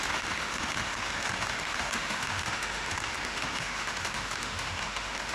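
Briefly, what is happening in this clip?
HO-scale model trains running on KATO Unitrack across a plastic truss bridge.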